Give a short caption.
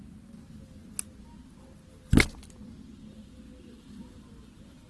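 Hand-pushed carving gouge cutting into a wooden board's edge.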